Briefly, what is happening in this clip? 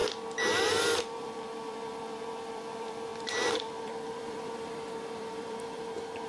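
Cordless power driver spinning a bolt into a hole in an MDF wasteboard.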